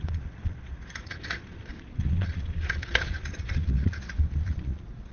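Outdoor wind buffeting a handheld phone's microphone in low gusts, with scattered light clicks and crunches, grouped a little over half a second in and again about two and a half seconds in.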